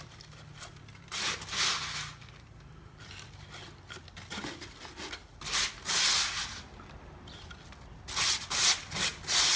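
Gloved hands scooping damp hempcrete mix (hemp hurd wetted with lime binder and water) out of a plastic bowl and dropping it into a wooden form: a few rough scraping, rustling bursts.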